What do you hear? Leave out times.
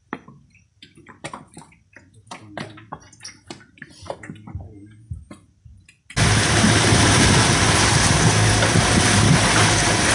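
Small, faint water sounds lapping against a boat over a low hum.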